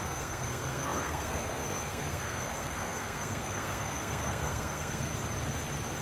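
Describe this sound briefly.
Crickets trilling steadily at night, one continuous high-pitched chirr over faint background hiss.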